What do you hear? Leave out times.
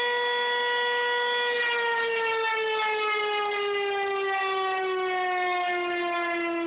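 Fire-station electromechanical alarm siren. It holds one steady wail.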